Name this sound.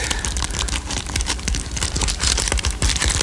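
wax paper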